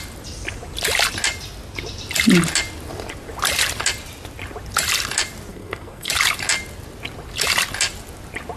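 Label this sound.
ram pump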